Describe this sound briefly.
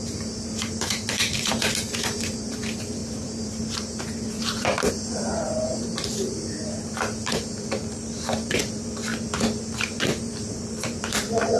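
A deck of Lenormand cards handled quietly.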